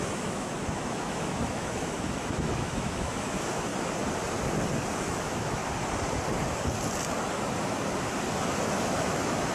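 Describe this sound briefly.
Storm waves surging and breaking against a stone harbour jetty, a steady wash of surf, with strong wind buffeting the microphone.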